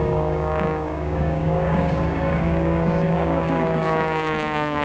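Piston engine and propeller of an aerobatic plane running steadily as it flies past, its pitch sliding with the pass.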